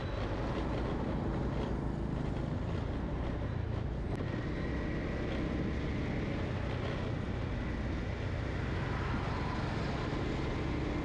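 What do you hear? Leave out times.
Steady road-traffic noise: a continuous low rumble of motor vehicles.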